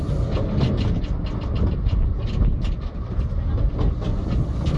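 Miniature ride-on railway carriage running along the track: a steady low rumble with frequent, irregular sharp clicks.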